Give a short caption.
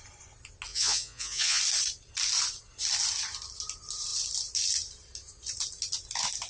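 Irregular rustling and crinkling of a sheet of paper and a soft flatbread being handled, as a shawarma is rolled up and wrapped in paper, with scattered short crunches.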